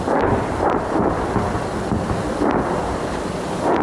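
Distant artillery fire: several booms over a continuous low rumble. The liaison takes it for incoming Russian shelling rather than outgoing Ukrainian fire.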